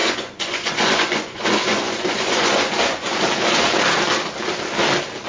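Crinkly plastic wrapping rustling and crackling in irregular bursts as a packaged item is handled and unwrapped, loudest about four seconds in.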